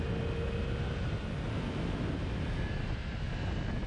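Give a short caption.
Yamaha MT-10's crossplane inline-four on its stock exhaust while riding.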